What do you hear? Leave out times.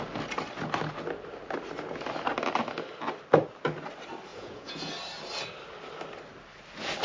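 A boat helm dashboard mount panel being handled and fitted into its dash console by hand: scattered light knocks, taps and rubbing.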